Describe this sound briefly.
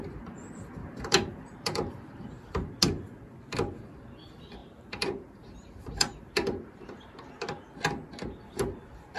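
Ratcheting spanner clicking in short strokes as a nut is worked tight on the Land Rover's windscreen wiper spindle.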